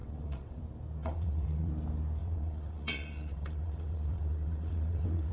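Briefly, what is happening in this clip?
Dried squid frying in a little oil in a stainless steel pan, a faint sizzle, with a few clinks as metal tongs knock the pan while the pieces are turned.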